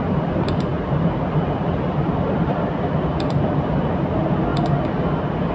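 Computer mouse clicked three times, each a quick double tick, over a steady low room hum.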